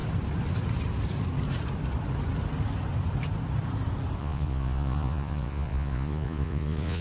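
A steady low rumble runs under leafy branches being handled and brushed through, with a louder rustle of leaves near the end.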